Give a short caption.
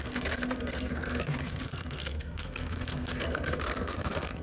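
Clear plastic bag crinkling and crackling as hands handle it and press it flat, with a run of quick small clicks.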